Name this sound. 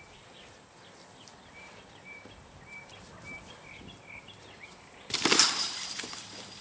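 impact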